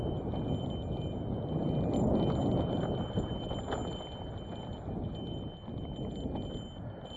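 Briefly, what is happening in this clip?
Hardtail bike with skinny tyres rolling fast down a dry dirt trail: a steady rush of tyre and wind noise with the frame and parts rattling and clinking over every bump.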